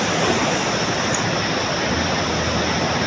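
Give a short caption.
Steady rushing roar of fast-flowing water, unbroken and even, with a faint low diesel engine hum from the earth-moving machines under it.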